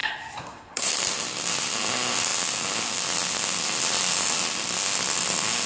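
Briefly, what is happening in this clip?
Wire-feed welder arc crackling steadily as a square steel tube leg is welded to a steel frame.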